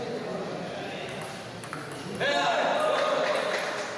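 Table tennis ball clicking off paddles and table during a rally. About halfway through, loud voices break in as the point ends.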